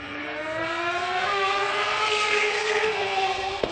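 A 1000 cc Superbike racing motorcycle accelerating past. Its engine note rises steadily in pitch and grows louder for about three seconds. Near the end a sharp click comes, and the sound quickly falls away.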